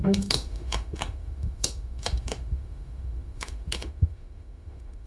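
Fingernails picking and scraping at the label of a ketchup bottle: irregular small clicks and scratches, a few a second, thinning out towards the end.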